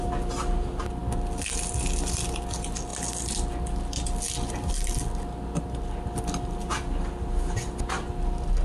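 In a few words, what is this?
croissant cutting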